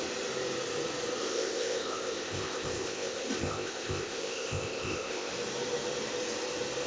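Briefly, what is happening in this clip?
Handheld hair dryer running steadily, a constant whooshing hiss with a steady hum and an uneven low rumble of moving air, as it blows dry a dog's coat.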